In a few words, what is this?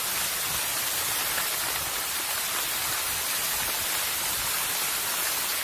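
rain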